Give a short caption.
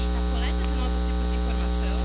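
Loud, steady electrical mains hum with a low buzz that does not change. Faint, indistinct voices lie underneath it.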